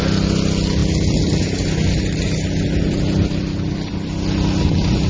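A heavy engine running steadily, a constant low drone, under a dense, even rushing noise.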